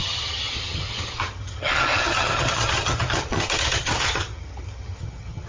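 A deck of tarot cards being shuffled by hand: a soft slide of cards, then a rapid run of flicking card clicks for about two and a half seconds, and a few quieter clicks near the end.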